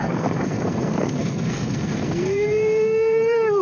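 Wind rushing over the microphone with the ride noise of a moving e-bike. About two seconds in, a person lets out one long, drawn-out wordless shout that holds for about a second and a half and drops in pitch as it ends.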